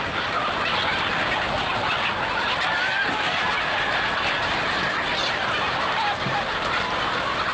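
A large flock of desi chickens clucking and calling over one another in a steady, dense din.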